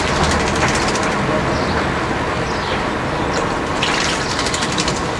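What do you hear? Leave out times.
Common starling bathing in a stone birdbath: bursts of rapid wing-fluttering and splashing that come in several spells. Short high chirping notes from birds come in between.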